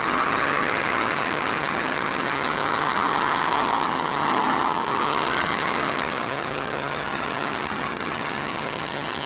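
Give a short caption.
Road traffic on a city street.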